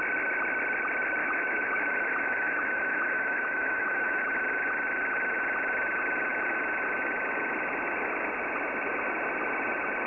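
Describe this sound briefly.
Slow-scan television (SSTV) image signal in Scottie 1 mode, received in lower sideband on shortwave and weak under heavy static hiss. It is a steady warbling tone, with fainter tones above it and faint regular ticks as each picture line is sent.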